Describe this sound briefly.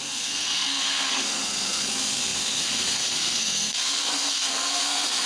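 Plasma cutting torch hissing with a high whine as it cuts a steel pipe.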